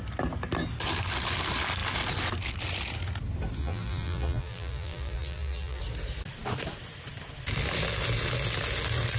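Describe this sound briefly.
Chicken feet sizzling and crackling on a wire grill over an open fire, in two spells of hiss.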